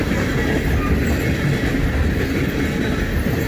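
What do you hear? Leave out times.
A train's cars rolling past at a steady pace: a continuous rumble of steel wheels on rail with clicking over the rail joints and a faint, thin wheel squeal.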